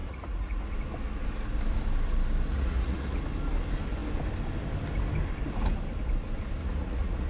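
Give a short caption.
Steady low engine and road rumble heard from inside a vehicle's cabin as it drives slowly over a rough dirt track.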